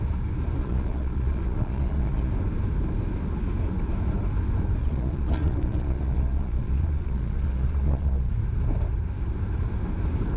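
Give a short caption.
Wind buffeting the microphone while moving into a headwind: a loud, steady low rumble.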